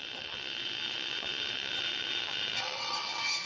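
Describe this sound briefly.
Table saw ripping weathered white oak barn boards.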